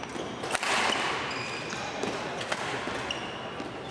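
Badminton rally in a hall: a few sharp racket strikes on the shuttlecock and short squeaks of court shoes on the floor, echoing in the room.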